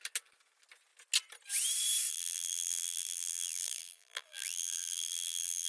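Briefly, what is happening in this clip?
Ryobi 1600 W plunge router cutting chambers into a wooden guitar body.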